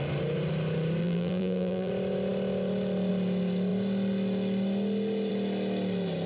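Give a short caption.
Turbocharged Chevrolet Silverado diesel pulling truck at full throttle dragging a pulling sled, engine held high with a high turbo whistle rising over it. The engine note wavers up and down through the pull.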